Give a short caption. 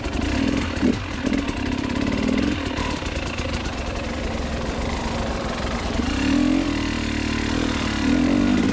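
Motorcycle engine being ridden, revving up and easing off again and again, its note rising and falling.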